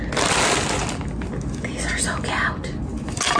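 Thin plastic shopping bag rustling and crinkling as wrapped items are pulled out of it, loudest about half a second in and then softer. A short sharp crackle comes near the end.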